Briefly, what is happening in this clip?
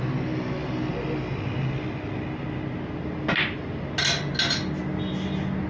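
Snooker balls being played.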